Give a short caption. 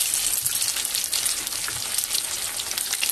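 Cornflour-and-egg-battered chicken pakoras deep-frying in hot refined oil in a steel kadai: steady sizzling hiss with fine crackling.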